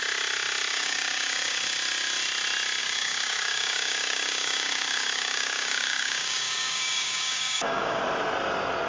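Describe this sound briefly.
Wells Index vertical mill running a boring head on power down-feed: first the spindle's pulsing running sound.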